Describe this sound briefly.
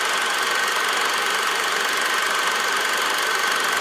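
Film projector running with a steady mechanical clatter and a high whine.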